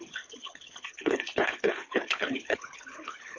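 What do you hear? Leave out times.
Crunching and chewing of clay pot chunks: a rapid run of crisp crunches with short pauses between bites.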